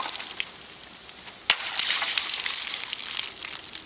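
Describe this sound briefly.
A 12-inch chef knife slashing through water-filled plastic milk jugs.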